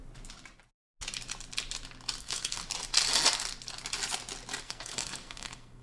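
Plastic wrapper of a Panini Mosaic football card pack crinkling and tearing as it is ripped open by hand. The crinkling starts about a second in, is loudest around the middle and fades near the end.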